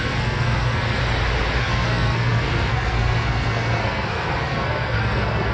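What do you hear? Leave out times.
Steady low outdoor rumble with no distinct events, loudest in the bass.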